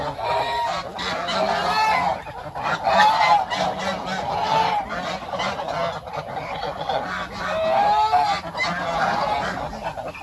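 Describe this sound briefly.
A flock of domestic brown Chinese geese honking, many calls overlapping in repeated loud bursts, with short clicks and knocks in between.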